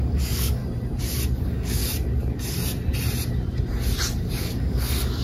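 Foam brush stroking sanding sealer along a wooden board: soft, repeated swishing rubs, about two a second.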